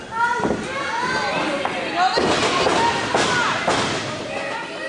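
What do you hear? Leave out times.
Repeated heavy thuds of wrestlers' bodies and feet hitting the wrestling ring's canvas mat, mixed with people shouting.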